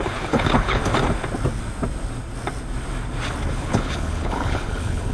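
Vehicle driving at moderate speed, heard from inside: a steady low engine and road rumble, with scattered light clicks and rattles.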